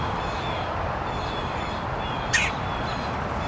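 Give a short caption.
Wild birds calling around a backyard feeder.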